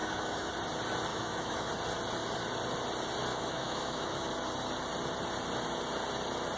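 Engines of road-coating machinery running steadily, a constant drone with no change in speed.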